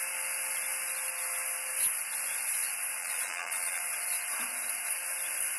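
Rear-loading garbage compactor truck running steadily, a hiss-like machine noise with faint steady tones, and a couple of faint knocks as bins are handled at the hopper.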